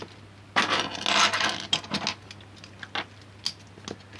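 Loose Wilko Blox plastic building bricks clattering as hands handle and sort through them: a dense rattle about a second in, then a few separate clicks.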